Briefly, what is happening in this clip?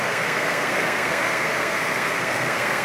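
Heavy rain falling in a steady downpour, an even, unbroken hiss.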